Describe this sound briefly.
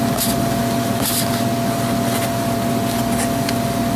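Fingertips turning the rotating slide-rule bezel of a Seiko SNA411 Flightmaster chronograph, giving a few faint clicks.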